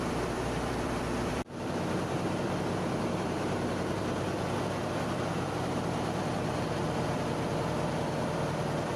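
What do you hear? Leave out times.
Steady, loud drone of a ship's engine-room machinery running, a low hum under a broad mechanical din.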